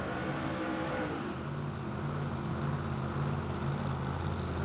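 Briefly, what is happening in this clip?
Drag-racing car engines revving with rising pitch as they stage.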